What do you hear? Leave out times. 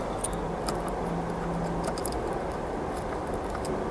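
Small irregular clicks and taps from a jeweller's screwdriver and fingers working at the plastic tender chassis of a Hornby J36 model locomotive, undoing screws and handling the chassis, over a faint steady background noise.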